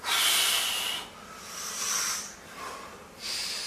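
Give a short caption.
A man breathing hard while holding bodybuilding poses: several loud breaths in and out, the first and last the loudest.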